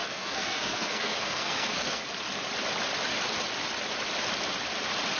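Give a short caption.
Small mountain creek rushing steadily over rocks in a shallow riffle.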